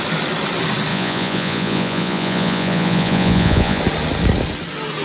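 Handheld grinder running steadily on a steel mesh guard, a held hum under a strong hiss, with a burst of irregular rattling between about three and four and a half seconds in.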